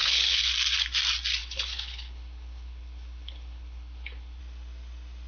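A paper burger wrapper being crumpled up in the hand, crackling for about two seconds.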